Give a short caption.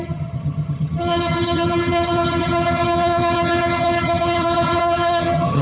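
Diesel locomotive horn sounding two long, steady blasts.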